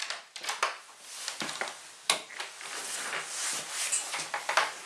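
Rustling with many scattered clicks and knocks at irregular intervals: the sound of handling and moving things about, with no engine running.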